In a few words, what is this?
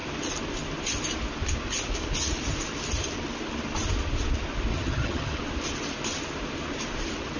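plastic bag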